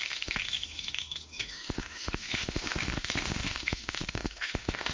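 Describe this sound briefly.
Dried fish (shutki) frying in hot oil in a kadai.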